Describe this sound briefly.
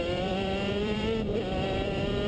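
Racing kart engine heard onboard at close range, its pitch climbing under acceleration and dropping when the driver lifts for the corners, several times over.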